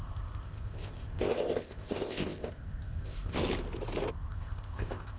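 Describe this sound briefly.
Outdoor market ambience: a steady low rumble of wind on the microphone.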